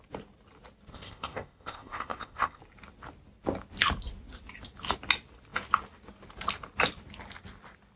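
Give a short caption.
Close-miked eating sounds: a man biting and chewing noodles, pickled cucumber and a sausage roll in pastry, with a quick run of small crisp clicks.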